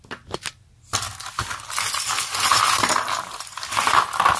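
Costume jewelry, necklaces and bracelets, clinking and rattling as it is handled. A few light clicks at first, then from about a second in a dense, continuous clatter of chains and beads knocking together.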